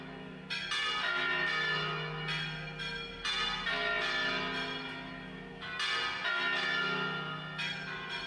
Pl. de Francisco Escolar, Fuenlabrada, Madrid, España - Campanas: Sonidos de los rituales católicos
Repique de campanas de la Iglesia de San Esteban Protomártir en honor a la celebración del Santísimo Cristo de la Misericordia. Es un día festivo en el que realizan una pequeña procesión con la imagen del cristo por el centro de la ciudad. Sonidos de los rituales católicos.
Comunidad de Madrid, España, 14 September 2021, 19:17